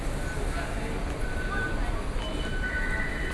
Shuanglian Station, Taipei - walking in the Station
walking in the Station, Binaural recordings, Zoom H4n+ Soundman OKM II
Taipei City, Taiwan, 6 February 2014, ~15:00